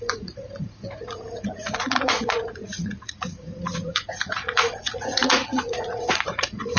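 Plastic clicks and rattles from a white power strip with a red rocker switch being handled, with one loud knock near the end.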